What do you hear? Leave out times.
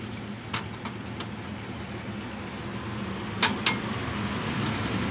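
Scattered sharp clicks and knocks of a hard drive and its cables being handled and pushed into place inside a metal desktop PC case, over steady background noise.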